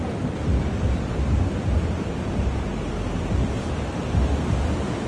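Ocean surf breaking and washing up a sandy beach: a steady rushing noise with a low rumble that swells and eases.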